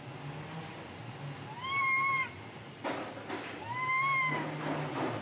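Two clear, high-pitched coo calls from a long-tailed macaque, each about two-thirds of a second long and gently rising then falling in pitch. The first comes about one and a half seconds in, the second about two seconds later.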